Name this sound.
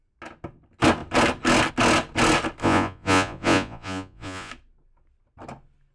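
impact driver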